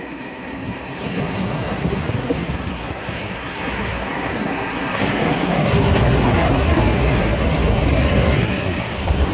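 Ocean surf breaking and washing up a sandy beach, with wind buffeting the microphone in a low rumble. It grows louder about five and a half seconds in.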